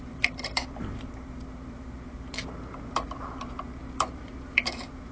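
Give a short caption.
Scattered light clicks and taps of a flat wooden spatula and a table knife against a cast-iron skillet and a pot as mashed potato is spread over a pie, over a faint steady hum.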